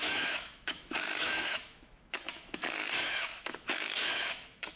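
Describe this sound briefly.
Cordless power tool run in repeated short bursts, over a dozen times, backing out the front pump bolts in the bell housing of a 6R80 automatic transmission.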